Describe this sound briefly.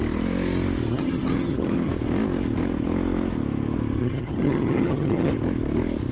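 Dirt bike engine running under load on a trail, heard close from the rider's own Yamaha, its pitch rising and falling with the throttle.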